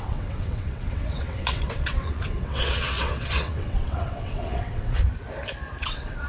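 A person eating a fried noodle-and-egg cake with a spoon: soft chewing and mouth clicks, with a few brief hissy slurps or breaths and light scrapes of the spoon through the food.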